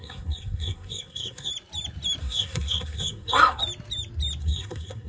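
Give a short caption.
Ducklings peeping in rapid runs of high cheeps, mixed with many short, lower clucking calls.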